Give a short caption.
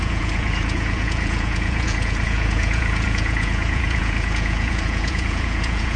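Tractor engine running steadily, with light rattling over it.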